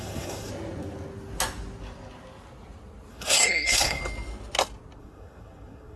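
A sharp click, then about two seconds later a louder cluster of clacks with a brief metallic ring, and one last click just under a second after that.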